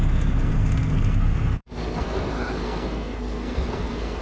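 Truck running at highway speed, heard from inside the cab: a steady engine drone with road noise. A brief dropout almost two seconds in, then steady road and wind noise with less of the engine.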